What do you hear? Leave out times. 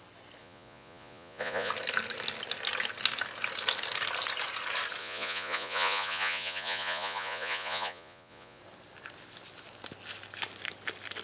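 A rusty die-cast model car body set down in a plastic basin with a sharp knock.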